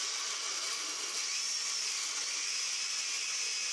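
Push-button countertop blender switched on and running at a steady speed, blending milk with pieces of strawberry, apple and banana into a milkshake. The motor starts abruptly and runs loud and even throughout.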